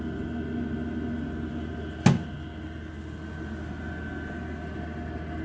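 A desktop laser cutter's hinged lid is shut with a single sharp knock about two seconds in, over a steady hum of running machinery with a faint high whine.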